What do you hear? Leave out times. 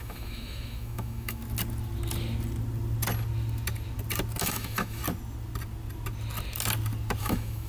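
Irregular sharp clicks and knocks as a metal hive tool prys and scrapes at the wooden frames and wax comb of a beehive, over a faint steady low hum.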